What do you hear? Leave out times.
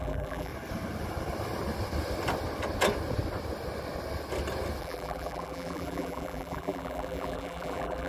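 Caterpillar tracked excavator's diesel engine running under load as it digs and swings soil, with a few sharp knocks of bucket and dirt.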